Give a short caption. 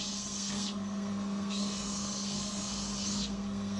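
Rough opal being ground on the wet wheel of a water-fed lapidary grinding machine.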